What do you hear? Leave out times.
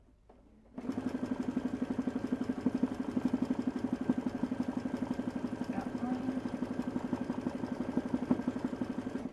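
Home sewing machine running fast for free-motion embroidery: a steady motor hum with a rapid needle rhythm.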